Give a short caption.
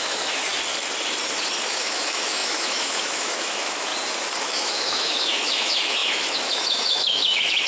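Forest birds singing: fast trilled phrases.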